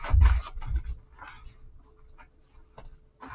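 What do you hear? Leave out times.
Cardboard trading-card box being opened and handled by gloved hands: scraping and rustling of the card stock, with scattered light clicks.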